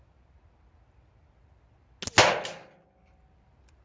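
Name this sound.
air rifle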